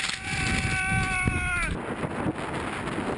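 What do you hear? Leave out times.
Wind and water noise on an open boat at sea, rough and uneven.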